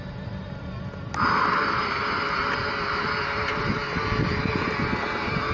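Children's battery-powered ride-on toy Ferrari driving along a paving-stone path, its electric drive giving a steady whine that comes in suddenly about a second in. Wind rumbles on the microphone, growing toward the end.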